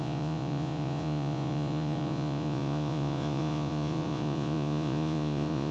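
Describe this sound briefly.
Small motorcycle engine running at a steady cruising pace while being ridden, with a constant pitched engine note.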